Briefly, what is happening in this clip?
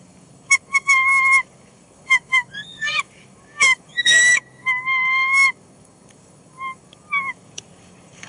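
A pair of bald eagles calling back and forth at the nest as they exchange incubation duty: a run of high, thin, whistled chirps and piping notes, some sliding in pitch.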